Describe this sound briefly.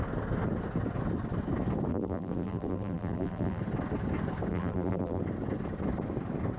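Small motorboat under way, its engine running steadily beneath a rough rush of water and wind.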